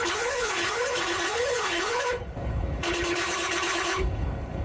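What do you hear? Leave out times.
Bus air horn sounding in blasts.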